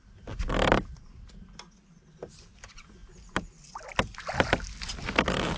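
A hooked smallmouth bass thrashing and splashing at the surface as it is fought to the boat and swung aboard, heard as a run of sharp clicks, knocks and splashes that builds over the last two seconds. A short rush of noise comes about half a second in.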